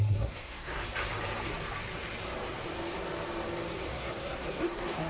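Kitchen faucet spray running onto raw pork in a stainless steel bowl in a steel sink: a steady rush of water as the meat is rinsed.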